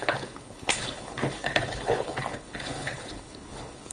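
Oil-dressed seaweed salad with cucumber and bell pepper being stirred in a bowl with a spatula. It makes soft wet scraping and rustling with irregular clicks of the utensil against the bowl, one sharper click about a second in.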